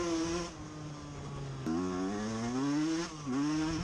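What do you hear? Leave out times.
1996 KTM 125 SX two-stroke single-cylinder engine being ridden hard, its pitch rising and falling again and again with the throttle.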